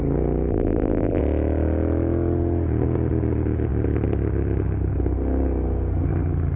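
Royal Enfield Continental GT 650's parallel-twin engine, fitted with an aftermarket AEW 103 exhaust, pulling under way. Its pitch climbs for about three seconds as it accelerates, then breaks at a gear change and runs on more steadily.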